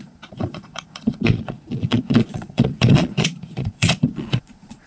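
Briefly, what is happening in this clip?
Irregular metallic clicks, clinks and knocks of bolts, nuts and a hand wrench as an electric motor is bolted to its steel mounting plate.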